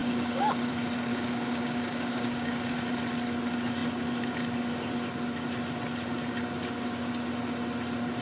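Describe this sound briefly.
Taro leaves in coconut milk sizzling and bubbling steadily in a pan as they are stirred, over a steady low hum.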